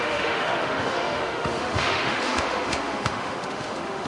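Children's tennis balls bouncing on a sports hall floor: a handful of short thumps from about one and a half seconds in, over a background of voices.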